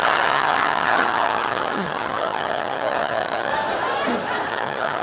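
A studio audience laughing at a punchline, loud at first and slowly dying down.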